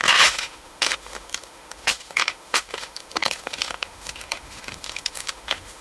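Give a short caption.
Hard plastic toy police motorbike cracking, snapping and crunching under heavy boots stamping on it against concrete. The sound is a long series of sharp cracks.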